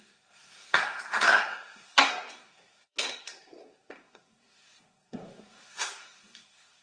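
A new plastic spool of 0.8 mm welding wire being fitted into a MIG welder's wire-feed compartment: a string of separate knocks and clicks, about eight in all.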